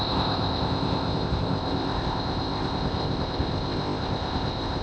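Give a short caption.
Velomobile rolling fast on asphalt: a steady rumble of tyres and wind carried through the shell.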